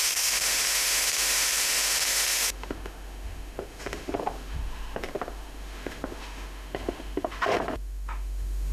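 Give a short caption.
Diced raw chicken hitting a hot non-stick frying pan.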